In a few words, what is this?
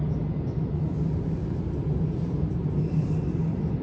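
subway train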